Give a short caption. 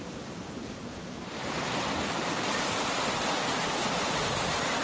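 Storm runoff rushing and churning through drain outfalls and a culvert: a steady noise of fast-moving water. Its loudness jumps abruptly several times.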